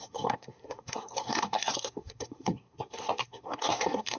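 A box of football trading cards being opened and its packs pulled out by hand: irregular tearing, crinkling and clicking of cardboard and wrapping.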